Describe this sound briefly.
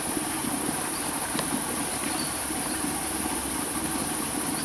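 Steady high-pitched chirring of insects.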